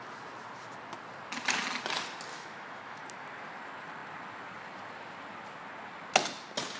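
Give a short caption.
Paintball markers firing in rapid strings of shots: several separate bursts with pauses between them.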